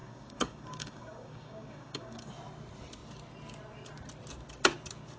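A small screwdriver and fingers working the screws on the back of a graphics card: scattered light ticks and clicks, with a sharp click about four and a half seconds in and a smaller one near the start.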